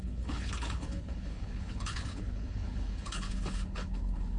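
Coins dropping into an old hamburger vending machine's coin mechanism: three clusters of metallic clinks about a second and a half apart, over a steady low rumble.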